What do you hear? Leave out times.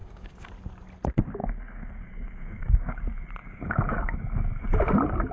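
Water sloshing, gurgling and splashing around a camera held partly under the surface as a largemouth bass is released and kicks away.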